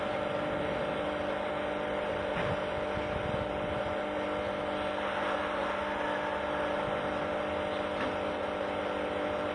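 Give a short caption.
Steady hum of a Hitachi Electric Railway electric train standing at the platform, a few fixed tones over a constant whirr.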